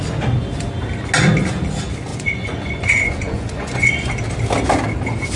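Goat's hooves knocking and scuffing on concrete steps, with a sharp knock about one and a half seconds in. A light metallic clinking and a thin ringing start midway.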